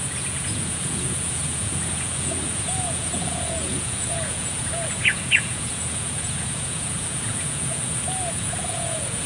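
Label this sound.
fish splashing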